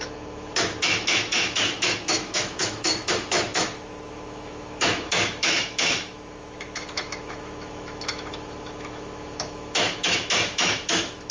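Hammer striking a drift pin, metal on metal, to drive a rusted hinge pin out of a Ford F-250 door hinge held in a bench vise, the top bushing's head already ground off. A quick run of about a dozen blows, a shorter burst of four, a few light taps, then another run of about eight blows.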